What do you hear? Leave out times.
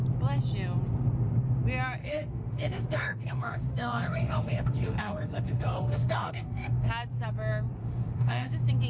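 A woman talking over the steady low rumble of a car cabin on the move.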